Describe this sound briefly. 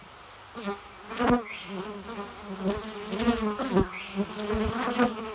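Bees buzzing in flight around a wooden hive entrance, a low buzz that swells and fades over and over as individual bees pass close by. Sharp taps come here and there.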